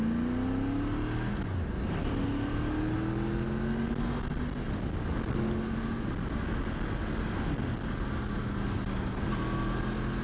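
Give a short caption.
Motorcycle engine heard from the rider's position while riding, its pitch rising under acceleration and dropping back several times through gear changes and roll-offs.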